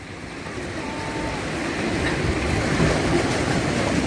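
Sea surf washing against the rocks, swelling to its loudest about three seconds in.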